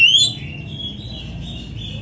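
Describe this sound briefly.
Oriental magpie-robin (kacer) singing in loud, rapid phrases of whistled and harsh, downward-sweeping notes, broken by short pauses.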